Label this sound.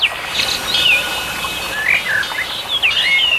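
birds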